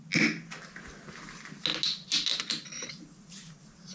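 Light metal taps and clicks on a test bar held in the chuck of a dividing head, tapped to bring its runout down. There are two sharp taps at the start and a quick cluster of small clicks about two seconds in.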